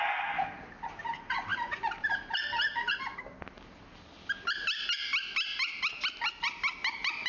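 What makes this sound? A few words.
puppy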